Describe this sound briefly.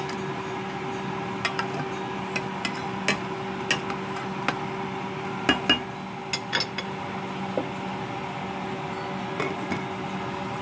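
A metal spoon stirring a thick chili mix in an enamel pot, clinking and knocking against the pot's rim and sides again and again, and the pot's lid being set on. A steady hum runs underneath.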